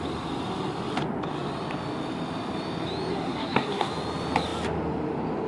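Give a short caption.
Cordless drill driving a small screw into the rim of a metal mint tin to fix the lid.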